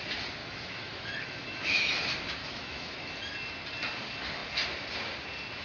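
Freight train of autorack car carriers rolling past, steel wheels rumbling steadily on the rails with a few louder clacks over rail joints, the biggest about two seconds in. A thin steady high squeal runs underneath from the train braking.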